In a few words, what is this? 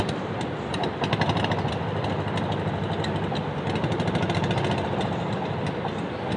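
rooster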